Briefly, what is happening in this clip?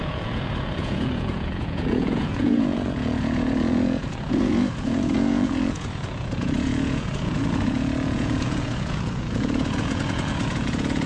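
Dirt bike engine running, its revs rising and falling again and again as the throttle is opened and shut.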